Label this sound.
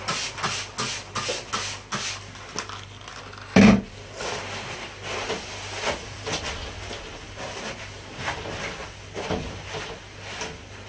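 spray bottle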